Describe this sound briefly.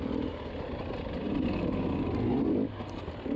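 Dirt bike engine revving up and down at low speed while it climbs over loose rock, with scattered knocks.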